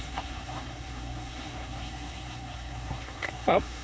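Steady low background rumble with a few faint ticks, then a short loud call of "up" to a dog near the end.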